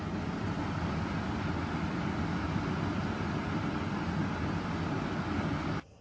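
A wide pan of beef shank in braising liquid boiling hard on a gas stove: a steady rushing, bubbling noise that cuts off abruptly near the end.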